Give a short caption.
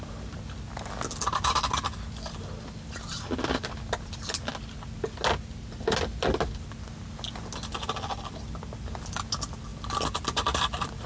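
A person biting and chewing crunchy blocks of ice close to the microphone: many sharp, crackling crunches in irregular clusters, with a faint steady hum underneath.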